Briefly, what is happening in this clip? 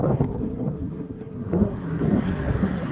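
Wind rushing and buffeting over the microphone of a camera held out of a moving car's window, over the low rumble of the vehicle driving a dirt track.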